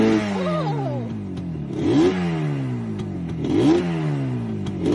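Motorcycle engine being revved in short blips of the throttle, about four times: each time the pitch jumps up quickly and then sinks slowly back toward idle.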